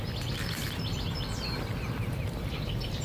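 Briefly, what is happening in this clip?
A cat chewing a freshly caught mouse, a few faint crunches, against faint birdsong.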